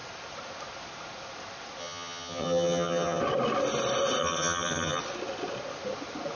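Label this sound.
scuba bubbles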